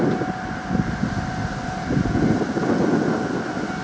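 Wind buffeting the microphone in uneven gusts, over a faint steady high hum.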